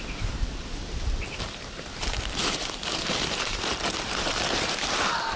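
Plastic bread packaging crinkling and rustling in the hands, starting about one and a half seconds in and dying away near the end.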